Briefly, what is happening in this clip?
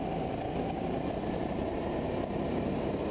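Go-kart engine running steadily at speed through the laps, heard from the driver's seat.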